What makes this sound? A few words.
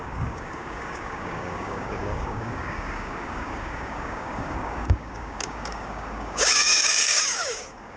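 power tool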